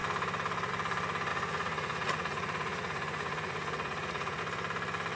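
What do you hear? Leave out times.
Riding rice transplanter's engine running steadily.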